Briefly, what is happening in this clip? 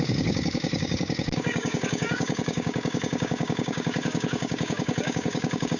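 Small single-cylinder stationary engine of a pump set running steadily with a fast, even beat, driving a water pump that is draining a pond through a long suction hose.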